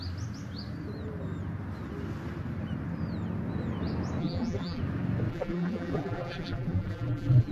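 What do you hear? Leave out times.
Sooty-headed bulbuls chattering.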